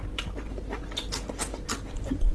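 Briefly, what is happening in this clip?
Close-miked eating sounds: wet chewing, smacking and biting on chicken and rice.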